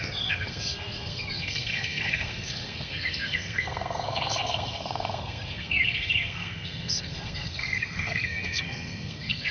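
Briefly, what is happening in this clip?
Songbirds singing and chirping throughout over a low outdoor rumble.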